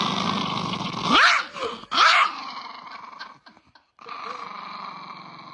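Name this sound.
dog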